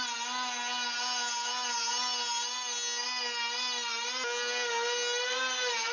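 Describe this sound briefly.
Compact trim router running along the edge of a wooden 2x4 post: a high motor whine that starts abruptly, wavers lower while the bit is cutting.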